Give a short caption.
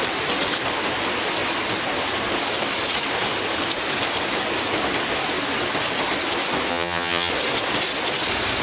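Steady rushing of flowing water, a forest stream or small waterfall.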